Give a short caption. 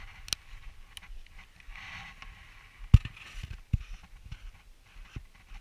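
Dry fallen leaves rustling and crunching underfoot in uneven swells, with rubbing and knocks from handling a body-worn action camera.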